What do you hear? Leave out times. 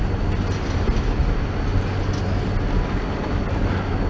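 Steady low rumble with wind noise on the microphone during a ride on a Doppelmayr fixed-grip quad chairlift, the chair moving along the haul rope between towers.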